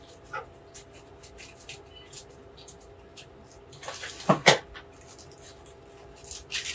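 Plastic candy bag crinkling and rustling as marshmallow peanuts are shaken out onto a tray. A short pitched vocal sound about four seconds in is the loudest thing.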